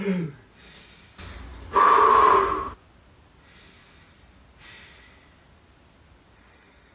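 A man breathing deeply during a stretch: a short voiced chuckle-like sound near the start, then one loud exhale lasting about a second, then a few faint breaths.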